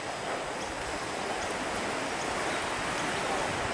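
Steady rushing noise of wind buffeting the microphone, rumbling low down.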